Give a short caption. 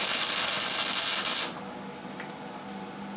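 Electric arc welding on a steel go-kart engine-mount bracket.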